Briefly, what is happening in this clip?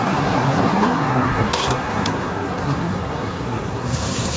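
Egg frying on a large flat iron griddle, sizzling steadily, with a spatula scraping and tapping on the iron now and then.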